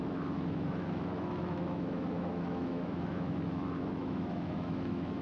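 Radial piston engines of North American SNJ trainers droning steadily in level flight, an even propeller hum with no change in pitch.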